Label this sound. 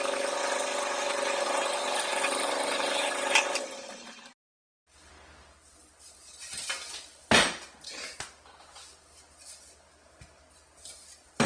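drill press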